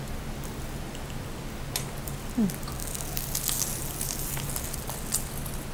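An omelette frying in a pan on a gas stove: a soft steady hiss with scattered small crackles and pops.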